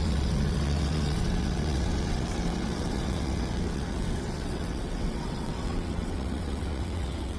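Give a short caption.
Diesel locomotive engine running with a steady low drone, over the rumble and rush of a moving train.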